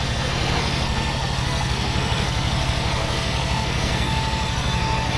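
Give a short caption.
Sawmill band saw running steadily with a hum while its blade rips a long mahogany board being fed through it.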